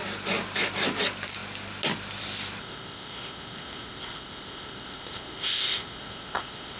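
Handheld tape-runner adhesive dispenser scraping along paper in several short strokes, then a sharp knock about two seconds in. After that come paper rustling and a brief swish as the glued sheet is handled and laid down.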